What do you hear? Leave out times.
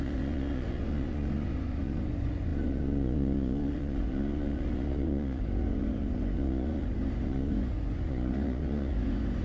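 BMW GS adventure motorcycle's flat-twin (boxer) engine running at low to moderate revs on a dirt track, heard from on the bike, its pitch rising and falling as the throttle is opened and closed.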